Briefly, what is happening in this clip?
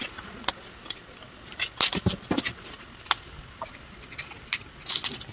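Photocards and envelopes handled by hand as the cards are pulled out: scattered light rustling and small clicks.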